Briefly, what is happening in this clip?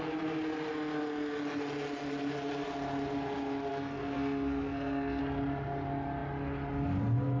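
Open-wheel formula race car's engine running at speed on the circuit, a steady engine note that slowly drops in pitch.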